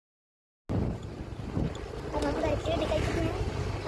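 Wind buffeting the microphone as a low, steady rumble, which starts suddenly about a second in after dead silence. Faint voices come through under it in the second half.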